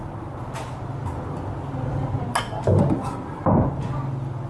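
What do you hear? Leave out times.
Metal ladle clinking against a ceramic soup bowl while soup is served.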